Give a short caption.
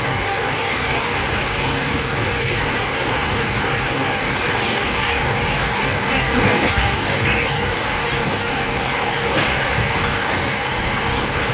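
Track-renewal train's machinery and engines running steadily, with a few sharp metallic knocks and one brief high-pitched tone.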